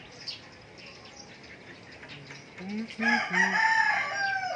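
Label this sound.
rooster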